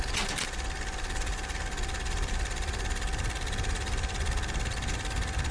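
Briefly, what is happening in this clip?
Steady mechanical whirring with a constant hum and low rumble, like an old film projector running.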